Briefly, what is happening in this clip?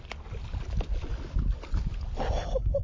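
Wind rumbling on the microphone over a plastic fishing kayak, with scattered light knocks against the hull.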